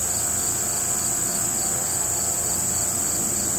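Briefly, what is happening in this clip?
Insects chirping in a field.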